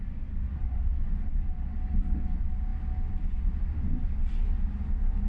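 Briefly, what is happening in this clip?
Ikarus 280 articulated bus running under way, heard from inside the passenger cabin.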